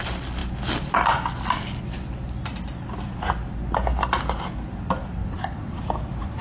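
A plastic packaging bag crinkling as it is handled, with a few sharp clicks about a second in. After that come scattered light taps and knocks as the cardboard box, its foam insert and the light are moved about on a stone countertop.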